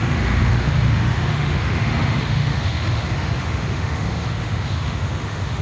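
Outdoor background noise: a steady low rumble, with a few faint high chirps about four to five seconds in.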